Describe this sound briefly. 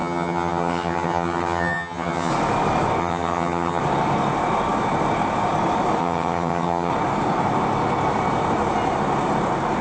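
Fire truck's diesel engine running steadily as the truck drives slowly, heard from on board.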